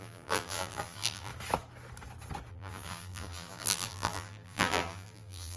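A trading-card hobby box and a foil card pack being handled and opened: scattered sharp crinkles and tearing at irregular moments. A steady low hum runs underneath.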